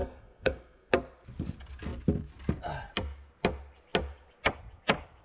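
A nail being hammered into a wooden pole, fixing the poles of a tree-fort platform. The blows are sharp and evenly spaced, about two a second.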